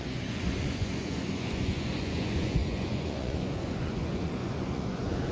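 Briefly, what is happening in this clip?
Wind buffeting the microphone over the steady wash of waves breaking on a boulder shore.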